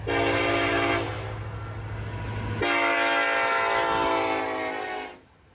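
BNSF SD70ACe diesel-electric locomotive's air horn sounds a chord, a short blast and then a long one, over the low rumble of the passing locomotives. The horn cuts off sharply near the end.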